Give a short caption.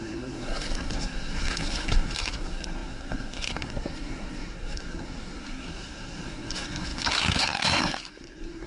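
Rushing water and spray around a banana boat being towed at speed, over the steady drone of the towing speedboat's engine, with scattered knocks.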